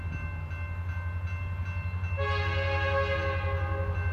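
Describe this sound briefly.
Canadian National (CN) diesel freight locomotive approaching, its engine rumbling with a steady pulse that grows louder as it nears.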